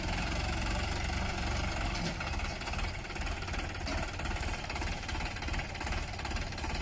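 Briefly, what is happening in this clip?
Sonalika DI 47 RX tractor's three-cylinder diesel engine running with a steady clatter while working a trolley loaded with soil.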